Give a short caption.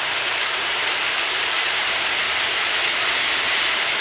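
O gauge model trains running on three-rail track: a steady whir of motors and gears with metal wheels rolling on the rails.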